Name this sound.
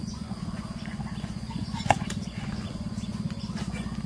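knife chopping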